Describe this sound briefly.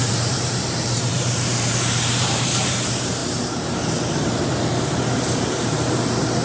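Air-fed gravity-feed spray gun hissing as it sprays primer in sweeping passes, the hiss swelling and fading with each pass.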